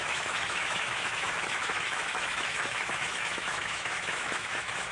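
Audience applause: many hands clapping in a dense, steady patter, cutting in a split second after a brief gap at the start.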